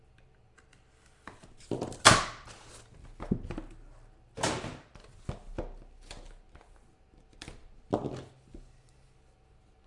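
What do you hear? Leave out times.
Cardboard trading-card box being handled and opened on a tabletop: about half a dozen knocks and scrapes as the box is set down and its contents are pulled out and handled.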